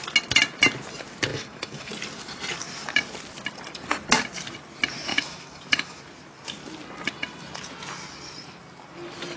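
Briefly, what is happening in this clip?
Eating sounds.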